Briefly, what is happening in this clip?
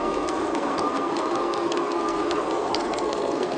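A garden-scale model Rhaetian Railway train running on its track: a steady whine from its electric motors and gearing, with wheels rolling on the rails.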